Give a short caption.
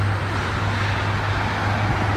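Steady wash of road traffic mixed with the fading rumble of a loaded freight train's open-top hoppers rolling away.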